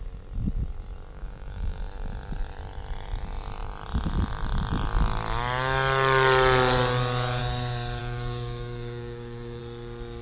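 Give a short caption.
Engine and propeller of a radio-controlled scale model Meta Sokol making a pass overhead.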